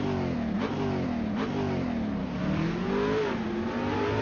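A car engine revving, its pitch swinging up and sinking back several times with a few sharp breaks.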